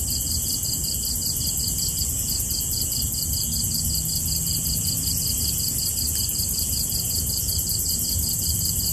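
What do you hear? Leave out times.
Night chorus of crickets and other insects: a steady, fast-pulsing high trill.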